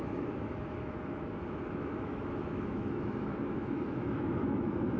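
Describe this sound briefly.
FedEx Airbus A300-600 freighter taking off.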